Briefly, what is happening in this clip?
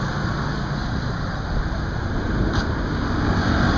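Road traffic from cars and motorbikes passing along a beachfront street, a steady rumble.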